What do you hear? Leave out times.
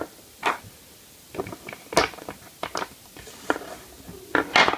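Small plastic toy figurines being set down and shuffled on a tabletop by hand.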